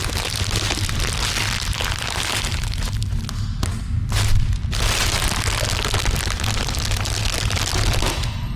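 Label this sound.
skin rubbing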